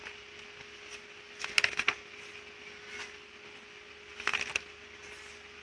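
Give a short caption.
Paper pages of a printed service manual being turned and handled by hand: a series of short, crisp rustles and flicks, over a faint steady hum.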